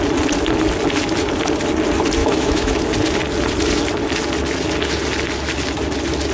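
Alpha Diggler dog scooter's wheels rolling over a leaf-covered dirt track: a steady rolling noise with many small crackles and ticks.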